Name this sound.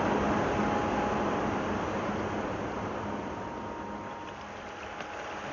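river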